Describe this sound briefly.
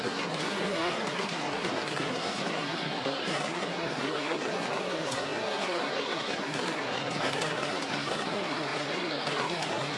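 Mascletà firecrackers going off in a dense, unbroken barrage of rapid bangs and crackling.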